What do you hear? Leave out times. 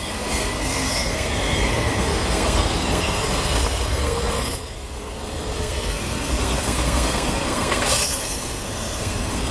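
Freight train of autorack and double-stack container cars rolling past at speed: a steady heavy rumble and clatter of wheels on rail, with high-pitched wheel squeal rising and fading several times.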